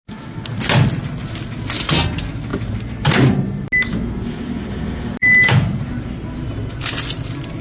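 Microwave oven keypad beeping: a short beep about four seconds in, as the start button is pressed, and a longer beep about a second later. Louder handling noises of rustling and knocking come and go around the beeps.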